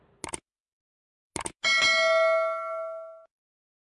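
Two short clicks, then a single bell-like ding about two seconds in that rings with several clear tones and fades out over about a second and a half.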